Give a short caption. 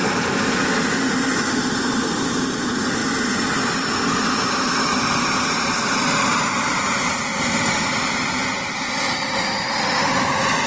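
JetCat P-60 model jet turbine running: a steady rushing roar under a thin high whine.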